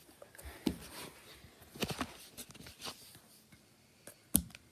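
A few short, soft knocks and handling rustles, the loudest about four and a half seconds in, from objects being handled and set down on a carpeted floor.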